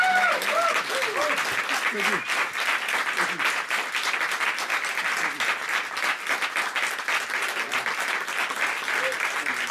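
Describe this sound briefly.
Small audience applauding.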